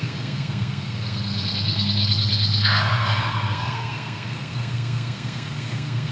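A wild turkey gobbler gobbles once, a sudden rattling call about two and a half seconds in that trails off over a second. Just before it comes a rapid high trill, and a steady low hum runs underneath.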